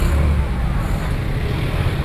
Heping Rd., 羅東鎮仁和里 - Walking in the traditional market
Walking through the traditional market, Traffic Sound
Sony PCM D50+ Soundman OKM II
Yilan County, Taiwan, 27 July 2014